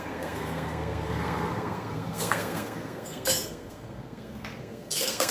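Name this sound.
clinks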